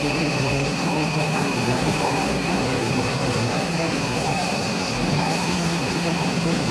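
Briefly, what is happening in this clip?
Tokyo Metro 18000 series subway train pulling into the platform and braking to a stop: wheel and running noise with a steady high whine and lower tones that fall as it slows, from its Mitsubishi SiC VVVF inverter drive.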